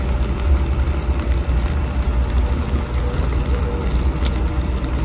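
Green-apple sugar syrup for hard candy boiling hard in a metal pot, a steady bubbling and crackling with a constant low rumble underneath.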